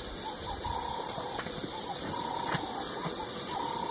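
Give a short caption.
Steady high-pitched chorus of bush insects.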